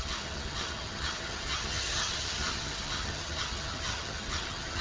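Soft, regular footfalls of sneakers jogging in place on a tiled floor, about two a second, under a loud steady whirring noise with a low hum.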